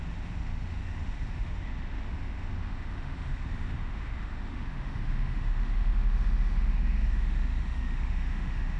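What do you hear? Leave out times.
Scania P 450 fire truck's 13-litre straight-six diesel engine running as the truck drives slowly past.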